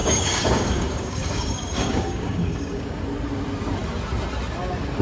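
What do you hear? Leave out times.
Electric street tram in motion: its wheels rumble and clatter over the rails, with clicks and knocks from the track.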